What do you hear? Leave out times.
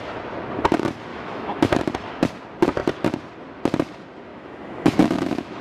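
Bruscella Fireworks aerial shells bursting in quick succession.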